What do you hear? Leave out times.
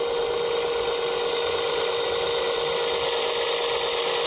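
RC4WD Volvo EC480D scale model excavator running, with a steady pitched engine hum played through a small speaker.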